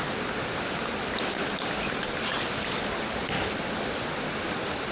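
Small ticks and scrapes of a hand tool being worked in under the edge of a cowboy boot's glued leather sole to pry it loose, with one sharp click about three and a half seconds in.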